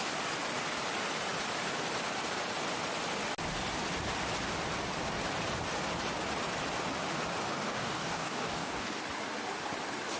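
Small creek waterfall: water pouring over rocks into a pool, a loud steady rush. It cuts off suddenly near the end.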